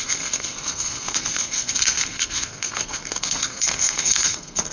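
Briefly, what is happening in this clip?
Sheet of origami paper rustling and crackling as hands fold and crease it on a wooden table, in an irregular run of soft crinkles and light scrapes.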